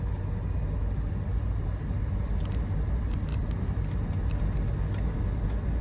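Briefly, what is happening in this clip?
Inside the cab of a 2004 Land Rover Defender 90 TD5 on the move: the 2.5-litre five-cylinder turbodiesel runs steadily under way over road and tyre noise.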